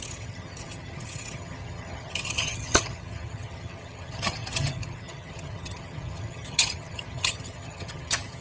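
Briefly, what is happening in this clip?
Small metal toy cars handled and set down on a hard floor: scattered sharp clicks and brief scraping of wheels and bodies, over a steady low hum.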